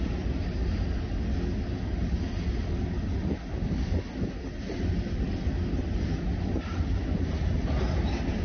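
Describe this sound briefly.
Norfolk Southern diesel locomotives passing close with a heavy, steady low engine rumble.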